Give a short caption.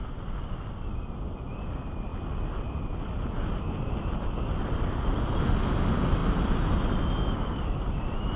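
Airflow rushing over the onboard camera of a Musger MG12a glider in flight, swelling and easing as it manoeuvres. A thin high whine rises and falls in pitch throughout.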